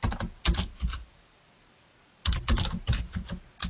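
Typing on a computer keyboard: a few keystrokes in the first second, a pause of over a second, then a quick run of keys.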